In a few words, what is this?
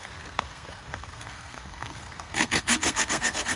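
woodworking by hand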